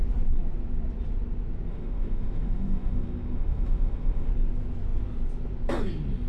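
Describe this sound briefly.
Bus engine running steadily with road noise, heard from inside the moving bus.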